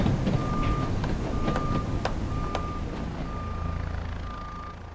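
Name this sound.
reversing alarm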